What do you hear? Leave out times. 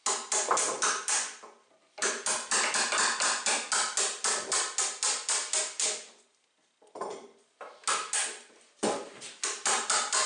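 Claw hammer tapping a chisel to chop out a lap joint in a wooden beam.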